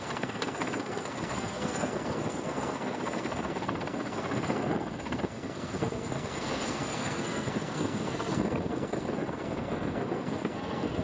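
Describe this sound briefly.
Loud, steady whir and chop of a helicopter's rotor and engine.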